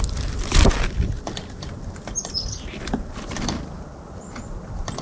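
Small songbirds giving a few short, high chirps at a seed feeder, over scattered clicks and taps of birds pecking seed on the feeder platform. A loud sharp knock about a second in.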